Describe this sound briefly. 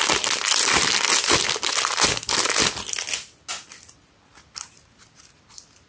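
Thin plastic piping bag crinkling and tearing as soft clay is squeezed out of it by hand.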